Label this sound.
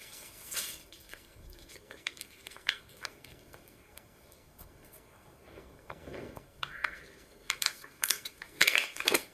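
plastic packaging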